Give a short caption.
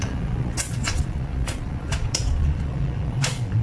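Close-up mouth sounds of eating creamy fettuccine: a slurp of noodles.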